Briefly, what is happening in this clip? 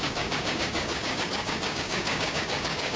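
Steam locomotive 5910, a New South Wales 59 class 2-8-2, running at speed.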